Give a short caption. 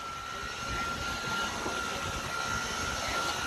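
Mobile truck crane's engine running under load with a steady high whine held on one pitch, as it hoists a tower crane cab.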